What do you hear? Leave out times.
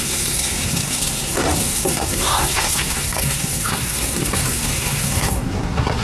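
Bathroom washbasin tap running into the basin, with splashes as water is scooped up and splashed on a face.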